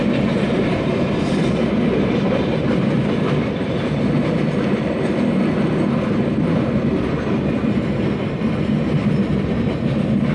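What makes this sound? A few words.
freight train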